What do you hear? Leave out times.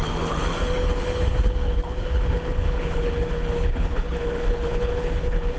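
Kubota tractor's diesel engine running under load as it pulls a disc plough through mud.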